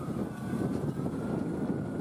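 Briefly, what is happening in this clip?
Deutz-Fahr Agrotron 7250 TTV tractor's six-cylinder diesel running steadily under load while pulling a five-furrow mounted plough through the soil.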